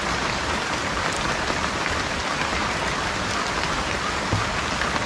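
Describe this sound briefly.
Steady rain falling, an even hiss throughout.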